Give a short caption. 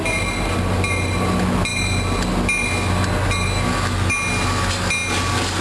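MBTA commuter train passing.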